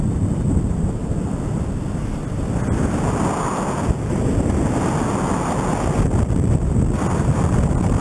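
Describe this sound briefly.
Loud, gusting wind noise from the airflow buffeting an action camera's microphone held out on a pole during a tandem paraglider flight.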